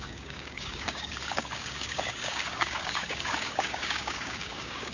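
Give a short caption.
Feet and paws wading through shallow seawater over sand and seagrass, with irregular sloshing and splashing that comes in clusters. Faint steady high tones run underneath.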